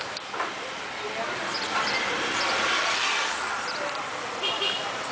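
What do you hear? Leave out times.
Street ambience: indistinct voices mixed with the steady noise of road traffic.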